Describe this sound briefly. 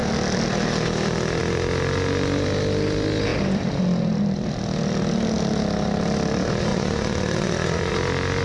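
Go-kart engine at full throttle heard from on board.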